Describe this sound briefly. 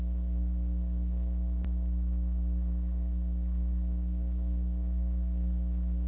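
Steady electrical mains hum: a low, unchanging buzz with a stack of higher overtones.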